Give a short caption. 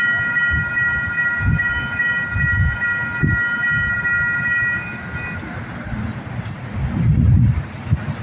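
Railroad crossing warning bells ringing steadily: a fainter bell first.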